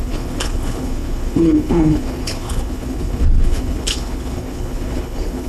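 Close-up chewing of a hard-shell taco: wet mouth sounds with sharp clicks now and then. A short hummed "mm" about one and a half seconds in, and a low thump about halfway through.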